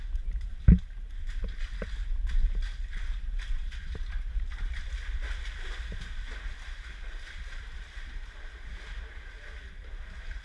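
Shallow seawater sloshing and lapping among large boulders, over a steady low rumble. A single loud thump comes about a second in, with a few lighter knocks after it.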